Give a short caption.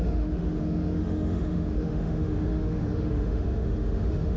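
Polaris General side-by-side's engine running at a steady cruising pitch, heard from on board, with gravel road noise underneath.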